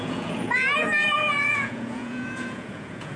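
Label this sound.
child voice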